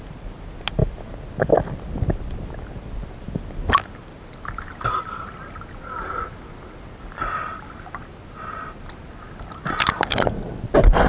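Water gurgling and sloshing, with scattered small knocks, and a burst of louder splashing near the end.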